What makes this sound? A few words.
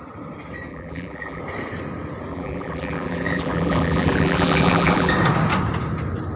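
truck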